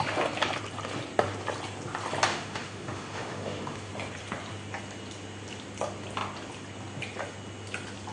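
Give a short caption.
Hands kneading and turning raw chicken pieces and pork slabs in a wet marinade in a plastic basin.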